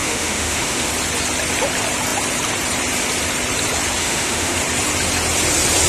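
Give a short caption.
Steady trickling and splashing of water flowing in a paludarium.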